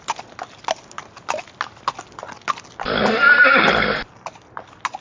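Horse hooves clip-clopping, about three knocks a second, with a horse whinnying about three seconds in for just over a second before it cuts off abruptly.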